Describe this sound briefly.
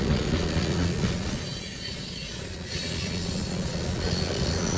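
Railroad cars rolling past, with steel wheels squealing and clattering on the rails.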